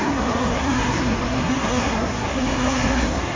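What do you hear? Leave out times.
A train running past on the rails, its wheels clattering with a steady tone over the top.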